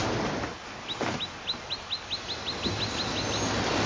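Cardboard and plastic packaging rustling and scraping as it is pulled out of a large bike shipping box. In the middle a small bird gives a quick run of about a dozen short, high chirps, about four a second.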